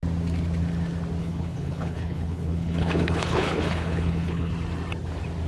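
A steady low hum with an even background hiss that grows louder for about a second, two and a half seconds in.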